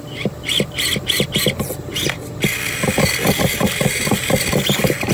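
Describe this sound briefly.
Axial SCX24 1/24-scale RC crawler climbing over rocks: its small electric drivetrain whines while its tyres and chassis click and rattle against the stone.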